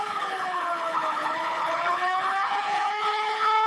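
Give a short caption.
A siren wailing.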